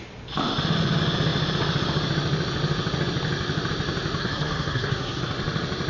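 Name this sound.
excavator engine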